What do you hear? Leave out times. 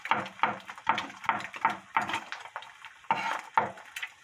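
An egg frying in oil in a nonstick pan, crackling and popping with many quick spatters.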